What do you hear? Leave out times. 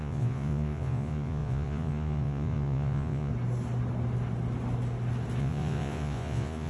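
Airport people-mover tram running, heard from inside the car: a steady rolling rush over a constant low hum.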